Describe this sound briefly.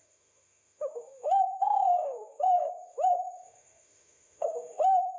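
Spotted dove cooing.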